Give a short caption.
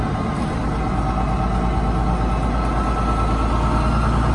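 MAN NG363 Lion's City articulated bus under way, its diesel engine and Voith automatic gearbox driving it along, heard from inside the passenger cabin.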